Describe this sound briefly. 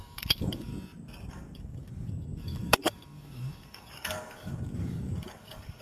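Wind rumbling on the microphone of a climber's head camera, with repeated metal clinks and clanks of climbing gear against the steel tower.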